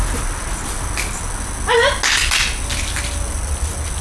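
A puppy gives one short, high yelp about halfway through. Right after it come two sharp clicks about a quarter second apart, the loudest sounds, over a steady low rumble.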